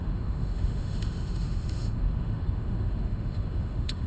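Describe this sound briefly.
Steady low road and engine rumble inside a moving car's cabin.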